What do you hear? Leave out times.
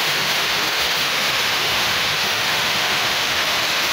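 Rain falling steadily on a concrete rooftop, an even hiss.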